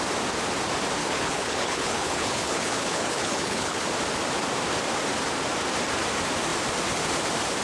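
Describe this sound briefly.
Steady breeze through reeds and trees: an even rushing hiss with no distinct events.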